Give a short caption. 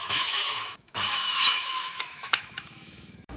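Handheld Bosch circular saw cutting through a film-faced plywood board.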